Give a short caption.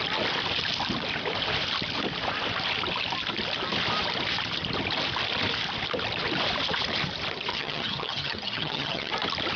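Water splashing and slapping continuously against the bow of a moving canoe, heard close to the waterline, with wind buffeting the microphone.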